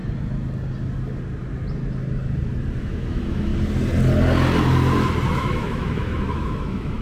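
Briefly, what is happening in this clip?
City street traffic: a steady low rumble of engines.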